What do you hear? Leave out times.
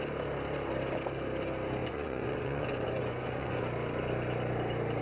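Polaris side-by-side's engine running under way, its pitch rising and falling with the throttle, with a few sharp knocks along the way.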